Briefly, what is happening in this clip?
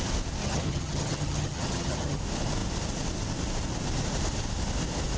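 Storm surf on a sand beach in a very rough sea: waves breaking and washing up the shore in foam, a steady loud rush, with gale wind buffeting the microphone as a low rumble.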